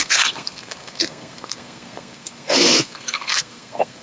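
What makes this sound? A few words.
book pages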